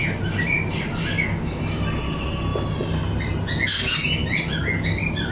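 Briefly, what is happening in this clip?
Small pet parrots chirping over and over.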